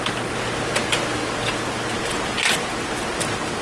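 Light clicks and taps of a plastic laptop chassis and its parts being handled on a work mat, with one louder knock about two and a half seconds in.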